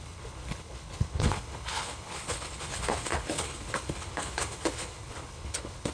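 A small dry-erase whiteboard set down on a hard table with one knock about one and a half seconds in, followed by a run of light scuffs and taps as the board is wiped and a marker is handled.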